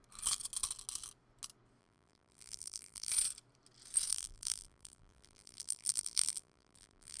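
A handful of coins shaken between cupped hands close to the microphone, jingling in repeated bursts about a second long with short pauses between them.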